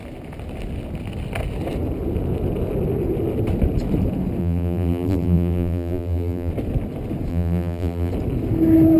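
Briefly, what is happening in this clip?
Downhill mountain bike rolling fast over a forest trail and wooden boardwalk: steady tyre noise and frame and chain rattle.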